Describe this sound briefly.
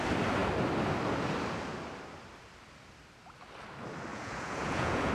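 Surf breaking on a sandy beach.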